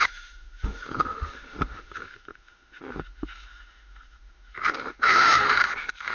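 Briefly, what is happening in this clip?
Rough scraping and rubbing noise in irregular bursts as the camera brushes through dry grass and scrapes against dirt and rock, with a faint steady tone underneath.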